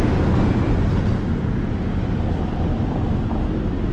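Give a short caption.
Steady city street traffic: cars and other vehicles running along a busy avenue.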